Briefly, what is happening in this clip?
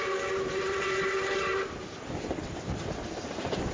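Steam locomotive 621, a South Australian Railways 620-class Pacific, hauling its train, heard from a carriage window: steady running noise with wheels clattering over the rail joints.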